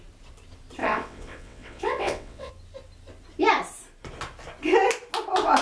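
A woman's voice in short spoken bursts, encouraging a dog, with a few sharp hand claps near the end.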